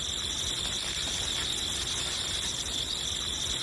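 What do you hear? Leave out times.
A steady, high insect trill, like a chorus of crickets, running without a break over a low rumble.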